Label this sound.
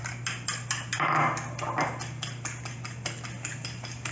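fork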